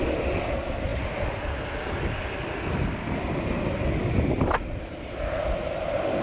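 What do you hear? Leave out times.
Wind rushing over a pole-held action camera's microphone, with longboard skateboard wheels rolling over asphalt, a steady rumbling rush.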